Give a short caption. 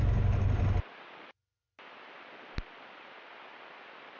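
Cessna 172 Skyhawk's piston engine and propeller running with a steady low drone.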